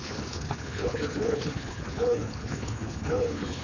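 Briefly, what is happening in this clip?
Crickets chirring steadily in a high, thin drone.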